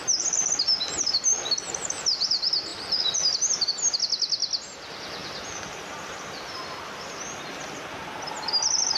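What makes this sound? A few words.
songbird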